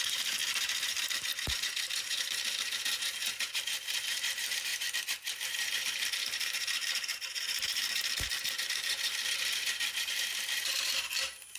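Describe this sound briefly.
Turning tool cutting wood spinning on a wood lathe.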